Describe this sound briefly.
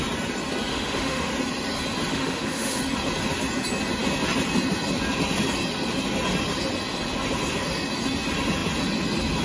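Union Pacific freight train of tank cars passing at speed, with steady wheel-on-rail noise from the cars rolling by.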